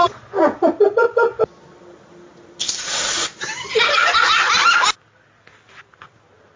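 People laughing in short bursts, with a brief hiss about two and a half seconds in, followed by more high-pitched laughter.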